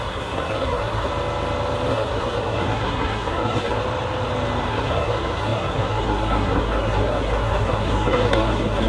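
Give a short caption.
Truck-mounted knuckleboom log loader running, its engine and hydraulic pump giving a steady whine as the grapple lifts oak logs off the trailer.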